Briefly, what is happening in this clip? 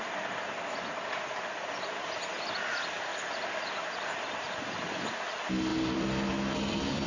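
Scania-engined Ikarus E95 coach running.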